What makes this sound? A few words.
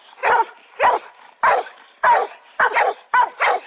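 dog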